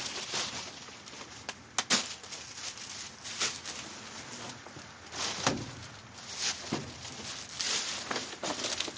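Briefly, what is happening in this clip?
Plastic bags crinkling and cardboard boxes scraping and bumping as bagged rubbish is rummaged through by hand, with a steady run of rustles and irregular knocks.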